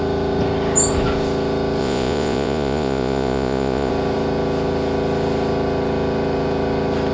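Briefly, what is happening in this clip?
Inside a Keihan 3000 series electric train car: a steady hum of the car's electrical equipment with a few faint clicks.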